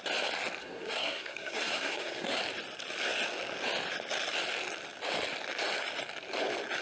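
Footsteps crunching through dry leaf litter and twigs on a woodland floor at a steady walking pace.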